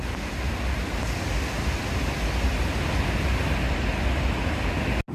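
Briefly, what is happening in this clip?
Waterfall in full spring snowmelt flood: a loud, steady rush of falling water, broken by a few brief cuts.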